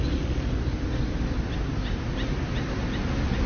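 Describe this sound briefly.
Low rumble of wind on the microphone, with faint, quick high chirps of small birds in the background coming in short runs.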